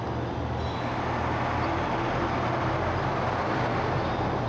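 Road traffic: a steady rush of vehicle noise that swells to a peak a little past the middle and then fades, over a low steady hum.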